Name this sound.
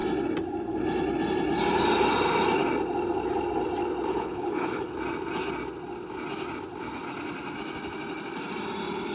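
RC truck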